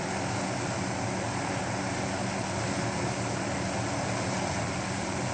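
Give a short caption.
Small helicopter running on the ground with its main rotor turning, a steady sound holding several constant tones.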